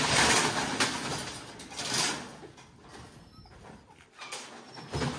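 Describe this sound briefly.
Metal livestock squeeze chute rattling and clanking.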